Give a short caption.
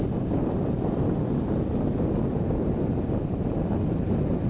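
Wind buffeting the microphone of a phone carried on a moving two-wheeler: a steady low rumble of rushing air with no distinct events.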